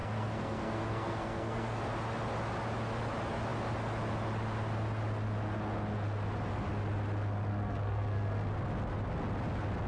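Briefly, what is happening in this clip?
The 60cc gasoline engine of a large radio-controlled Spitfire running steadily in flight, heard from a camera on the tail with wind noise over the microphone. Its low drone shifts a little in pitch a few times.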